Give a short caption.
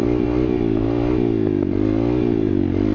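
Thumpstar 140cc pit bike's single-cylinder four-stroke engine revving up and down several times in a row as the throttle is worked to lift and hold the front wheel in a wheelie. There are a few light rattles from the bike.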